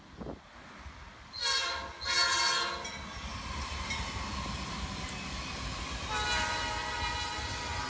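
Norfolk Southern freight train passing close by: the lead diesel locomotive sounds two short horn blasts a little over a second in, then the locomotives and double-stack container cars run past with heavy wheel noise on the rails, and a steady high wheel squeal sets in about six seconds in.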